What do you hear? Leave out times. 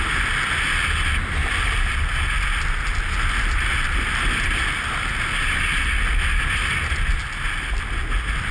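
Snowboard sliding over bumpy, cut-up piste snow: a continuous scraping hiss that swells and eases with the turns, mixed with low wind buffeting on the microphone.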